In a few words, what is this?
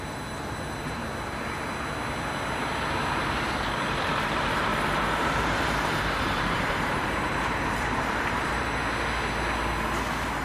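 traffic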